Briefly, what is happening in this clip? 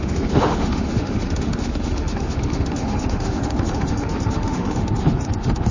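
Knitting needles clicking in a fast, unbroken clatter over a steady low rumble.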